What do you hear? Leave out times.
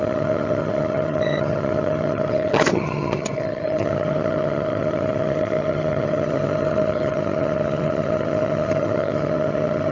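Steady whine with a hiss from a bench fan running.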